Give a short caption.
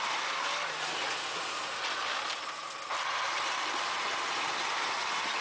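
Six-wheel-drive army truck's engine working hard under load as the truck ploughs through deep, wet snow.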